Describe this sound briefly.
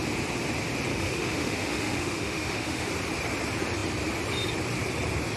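Fast river water rushing and churning over a low ledge in white-water rapids, a loud steady noise that does not let up.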